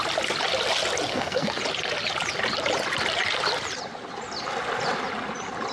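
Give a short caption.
Birds chirping in quick, repeated high calls.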